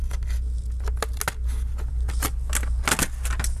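The plastic retaining clips of an MSI PS63 Modern laptop's bottom cover clicking and snapping loose one after another, at irregular intervals, as a thin pry tool is worked along the edge from a corner, with some scraping between the snaps.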